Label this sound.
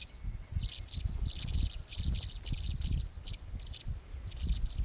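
tree swallow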